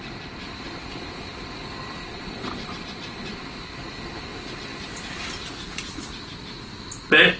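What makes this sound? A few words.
clicks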